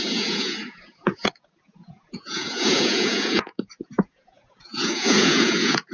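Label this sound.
kinetic sand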